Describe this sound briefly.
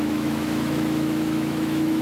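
Tow boat's engine running steadily under way.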